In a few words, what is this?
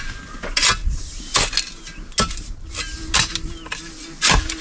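shovel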